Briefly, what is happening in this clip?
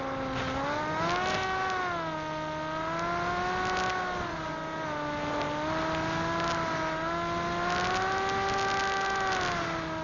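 Onboard sound of an RC combat wing's propeller motor in flight, a steady buzzing note whose pitch rises and falls with throttle and manoeuvres.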